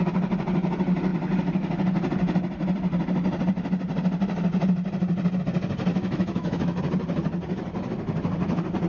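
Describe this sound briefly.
Narrow-gauge steam train.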